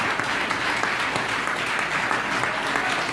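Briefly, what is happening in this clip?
Audience applauding.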